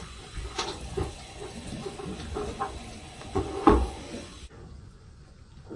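Bathroom sink tap running, with a few sharp knocks, the loudest a little past halfway; the running water stops abruptly about three-quarters of the way through.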